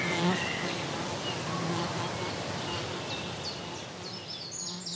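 A bee buzzing on and off around flowering plants, over a steady outdoor hiss, with birds chirping that grow busier near the end.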